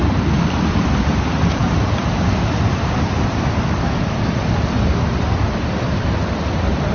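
Steady rush of a waterfall's falling water, an even hiss and rumble with no change.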